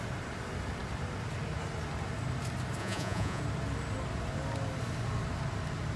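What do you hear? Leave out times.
A car driving along, with a steady low rumble of road and engine noise heard from inside the cabin.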